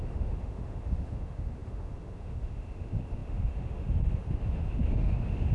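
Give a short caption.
Wind buffeting the microphone in flight under a tandem paraglider: a steady low rumble that swells and eases with the gusts. A faint high tone comes and goes several times.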